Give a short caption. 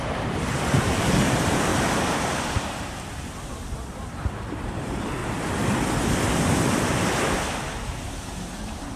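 Small sea waves breaking and washing up onto a sandy shore.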